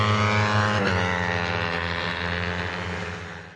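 Racing sport-bike engines running hard as a group of motorcycles comes through a corner, the pitch dropping about a second in. The sound fades away and cuts off near the end.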